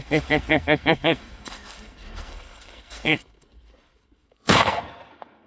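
A single shot from a black-powder percussion shotgun about four and a half seconds in, the loudest sound, sharp with a short fading tail. Before it come a quick run of about eight short voiced calls and a brief laugh.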